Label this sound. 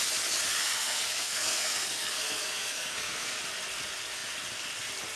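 sizzling pan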